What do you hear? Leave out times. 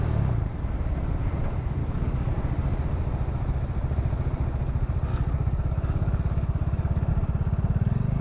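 Bajaj Dominar 400's single-cylinder engine running while riding.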